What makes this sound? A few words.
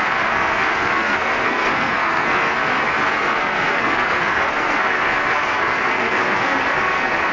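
applause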